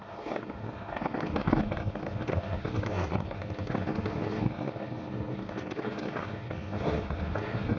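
Mountain bike riding fast down a rough dirt and gravel trail. The tyres make a continuous crackle over stones, broken by frequent sharp knocks and rattles from the bike.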